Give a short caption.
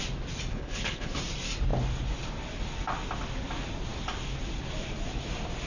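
Whiteboard duster wiping marker writing off a whiteboard: faint, repeated scratchy rubbing strokes.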